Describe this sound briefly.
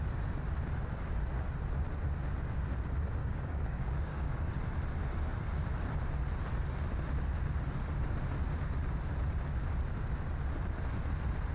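A car being driven along a road, its engine and tyre noise making a loud, steady low rumble throughout.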